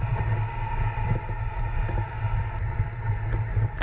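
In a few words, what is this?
wind noise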